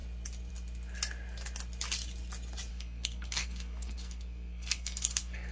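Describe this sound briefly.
Small gel polish bottles clinking and knocking together as they are rummaged through by hand: a scattering of light clicks at uneven intervals, some with a short glassy ring.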